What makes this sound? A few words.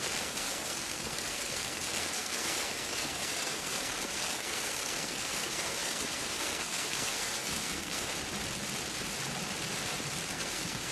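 rain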